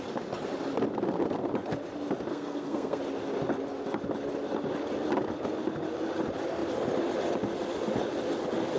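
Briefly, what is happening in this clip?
Alpine slide sled running fast down a concrete track: a steady rattling rumble with a hum that drifts slowly in pitch, and frequent sharp clicks.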